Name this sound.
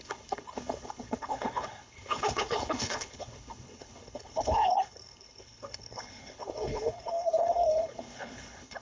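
chicken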